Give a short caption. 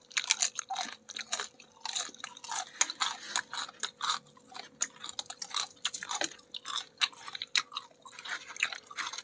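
Close-up crunching and chewing of crispy battered fried chicken wings.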